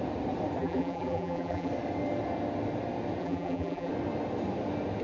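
Steady background hubbub of a waiting crowd: many voices blurred together into a low, even rumble.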